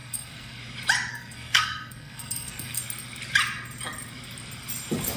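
A dog barking at the window, single sharp barks a second or two apart, louder near the end.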